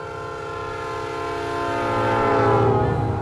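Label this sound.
train horn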